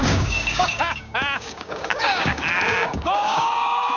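A short crash of breaking crockery at the start, followed by bursts of a man's laughter and a long steady held tone near the end.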